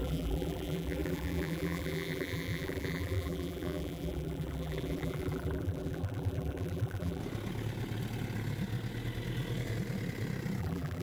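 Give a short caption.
1964 Johnson 9.5 hp short-shaft two-stroke outboard motor running warm in a test tank with its cowling off.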